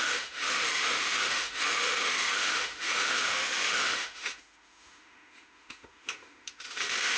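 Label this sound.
quilting machine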